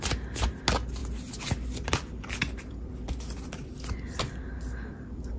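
Tarot cards being shuffled in the hands: a quiet run of soft card clicks and slides, dense for about two and a half seconds, then thinning to a few scattered clicks.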